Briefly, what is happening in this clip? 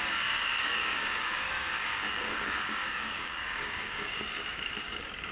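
Cordless electric shaver buzzing against a beard, its hum growing steadily weaker as its nearly flat battery runs down.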